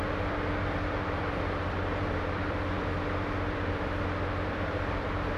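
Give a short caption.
A steady low mechanical drone with a constant hum, unchanging throughout.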